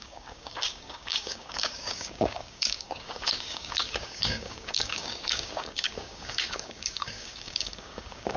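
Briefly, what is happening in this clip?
Close-up eating sounds of a person chewing a mouthful of rice and curry eaten by hand.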